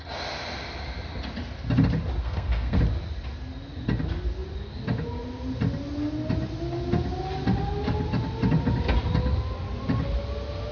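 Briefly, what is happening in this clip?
Seibu old 2000 series electric train pulling away and accelerating.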